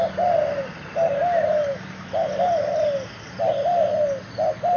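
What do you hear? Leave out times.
Spotted doves cooing.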